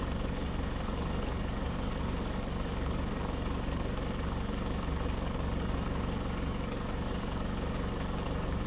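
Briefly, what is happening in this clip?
Off-road 4x4's engine running steadily at low, even revs, a constant low hum with no change in pitch.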